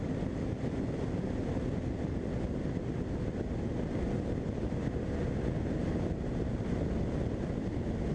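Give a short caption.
Honda CBR Fireblade inline-four with an Akrapovic exhaust running at steady motorway speed, buried under heavy wind rush on the bike-mounted camera.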